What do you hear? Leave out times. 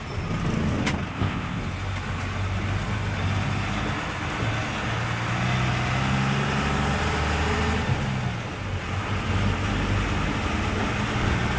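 Vehicle engine heard from inside the cab on a winding descent, its pitch stepping up and down as the speed and gears change.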